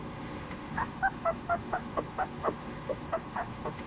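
A 2.5-week-old Italian Greyhound puppy squeaking: a quick run of about a dozen short, high squeaks, each dropping in pitch, about four a second, starting about a second in.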